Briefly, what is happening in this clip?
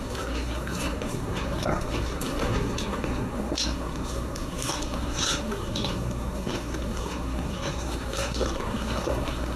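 A person chewing and biting mouthfuls of steamed vegetables close to the microphone, with scattered small crunches and mouth clicks over a low steady hum.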